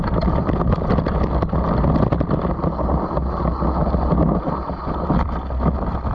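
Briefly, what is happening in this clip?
Mountain bike riding fast down a dirt trail: a steady rumble of wind buffeting the camera's microphone and tyres rolling on dirt and leaves, with frequent clicks and clatters from the bike over bumps.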